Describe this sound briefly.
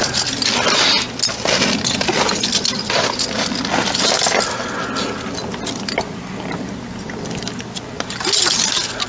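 Handling noise from small 3D-printed plastic sample tabs being shuffled in the hand.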